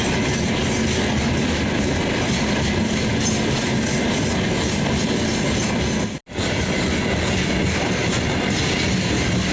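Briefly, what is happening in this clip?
Freight train of open-top gondola wagons rolling past close by, a loud steady rumble of wheels on rails.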